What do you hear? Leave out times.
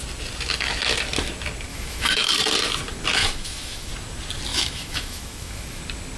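Satin ribbon and cardstock rustling as the ribbon is pulled through punched holes in a paper card.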